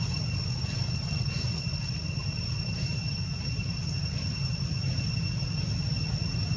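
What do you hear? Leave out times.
Insects calling in an unbroken high-pitched drone, over a steady low rumble.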